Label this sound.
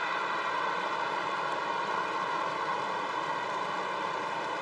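crowd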